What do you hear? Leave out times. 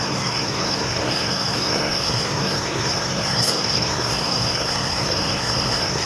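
A steady high-pitched whine over a low hum.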